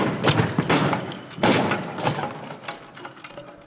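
Crash-test SUV rolling over onto pavement: a run of heavy crashing impacts and scraping, the loudest in the first two seconds, then dying away.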